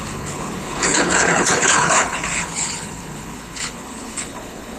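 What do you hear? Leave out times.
Manual roller pipe bender being worked by hand.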